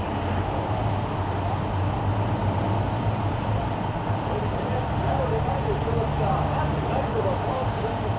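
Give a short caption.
Several stock cars' engines running at low speed on a slow lap after the race, a steady low rumble.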